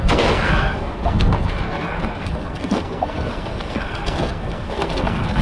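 Water sloshing and splashing against a kayak's hull in choppy water, with wind buffeting the microphone as a low rumble.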